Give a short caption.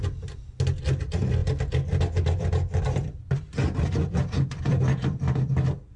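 Rapid, repeated strikes of a hand tool chipping dry-ice-frozen, tar-like sound deadening off a car's sheet-metal floor pan, knocking and clattering in several bursts with short pauses between them.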